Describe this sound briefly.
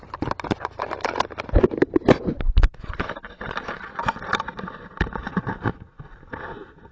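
Close handling noise of an action camera being fixed in place: irregular scraping and rubbing of a hand, sleeve and clamp against the camera.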